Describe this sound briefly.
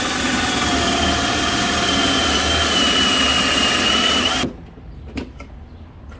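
Ryobi cordless drill boring a pocket hole into a pine board through a pocket-hole jig.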